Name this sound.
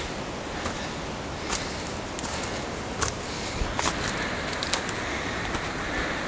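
waterfall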